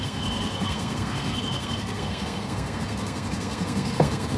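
Green coloured pencil scratching steadily on paper as an area of a drawing is shaded in.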